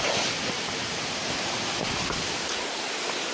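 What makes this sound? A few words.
waterfall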